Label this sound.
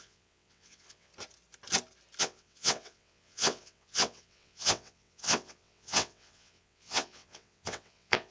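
kitchen knife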